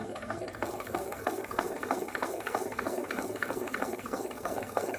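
Homemade pulse-driven magnet motor with a heavy flywheel running, giving a faint, rapid, even ticking.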